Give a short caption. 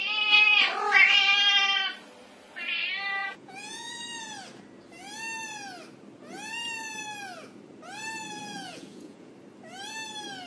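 A cat meowing over and over.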